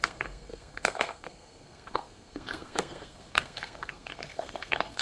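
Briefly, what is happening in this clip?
Crinkling and crackling of freeze-dried meal packaging: irregular sharp crackles as a small inner sachet of mashed potato is handled and pulled open at its top.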